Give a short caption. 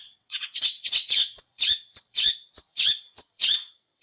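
Small songbird singing.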